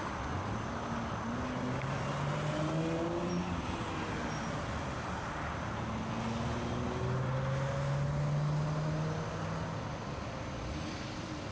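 Road traffic: a steady mix of vehicle engines running and cars passing by on the road.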